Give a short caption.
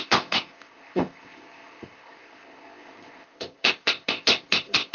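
Hammer driving nails into a plywood bed frame.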